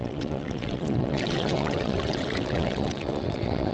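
Wind buffeting the microphone over sloshing shallow water, with a few splashes from a hooked redfish thrashing at the surface.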